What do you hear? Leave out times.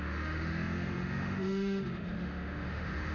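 Motorcycle engine heard on board, pulling hard with its pitch climbing and falling again and again as it accelerates, shifts and slows.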